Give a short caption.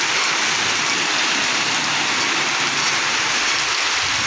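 Heavy rain pouring onto a wet road, a steady hiss.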